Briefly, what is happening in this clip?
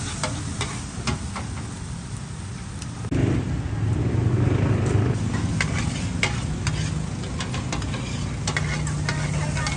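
Two metal spatulas scraping and clattering on a flat black griddle as a crispy taro and oyster omelette fries, rapid irregular clinks over steady sizzling.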